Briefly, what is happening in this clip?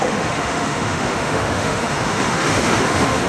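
Small sea waves breaking and washing over a low rocky shore.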